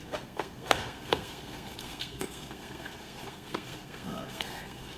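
Hands tossing olive-oil-coated kale leaves in a plastic bowl: the leaves rustle and squelch, with a few sharp taps and knocks of hands and bowl. The loudest knock comes about a second in.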